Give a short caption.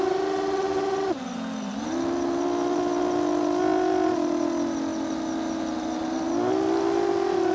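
Shendrones Squirt v2 FPV quadcopter's motors and propellers whining in flight, heard from the drone itself, the pitch rising and falling with the throttle.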